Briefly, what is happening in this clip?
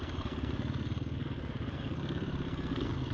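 Dirt bike engine running while riding.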